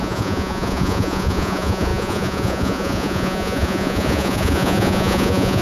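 Ocean surf washing and breaking on a sandy beach, a steady rush of waves that swells louder for a moment about five seconds in.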